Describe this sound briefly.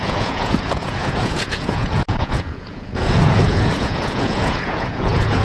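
Petrol brush cutter running steadily as it cuts dry grass.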